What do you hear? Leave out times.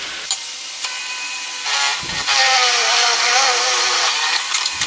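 A benchtop drill press boring into wood in several separate runs. The motor's pitch slides as the bit loads up and frees, with short gaps and knocks of the wood being handled between runs.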